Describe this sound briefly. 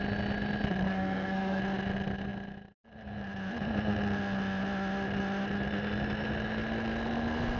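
Onboard sound of a Ligier JS53 EVO2 sports prototype's engine running at high speed under load, with wind and road noise. The pitch climbs slowly with a few small drops as the car accelerates.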